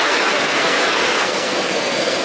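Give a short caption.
Steady rushing of river rapids over rocks.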